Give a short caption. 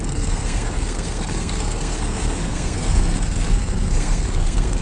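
Steady rumble of a car's engine and tyres on a wet road, heard from inside the moving car, with a hiss of rain and road spray.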